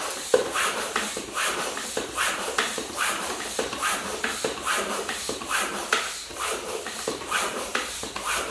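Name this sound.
bicycle pump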